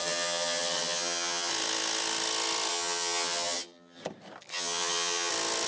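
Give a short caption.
Cordless power tool spinning a 19 mm socket to undo a Rover P6 2000 engine-mount bolt.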